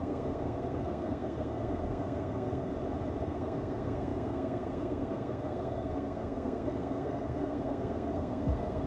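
Steady engine and road noise of a 20-foot box truck driving, heard from inside the cab, with a short low knock near the end.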